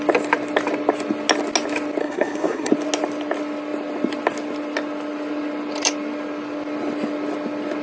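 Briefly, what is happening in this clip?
Dumpling dough being shaped by hand and rolled out with a wooden rolling pin on a granite countertop: scattered light taps and clicks of the pin and hands on the stone.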